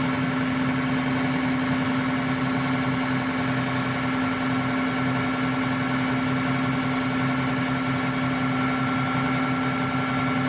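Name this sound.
excavator engine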